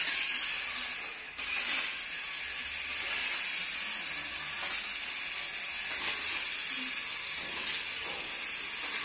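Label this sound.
RC car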